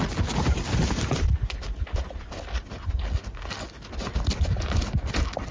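Footsteps of a person and large Akbash/Great Pyrenees dogs walking on a dirt track: irregular light crunching steps, with the dogs panting.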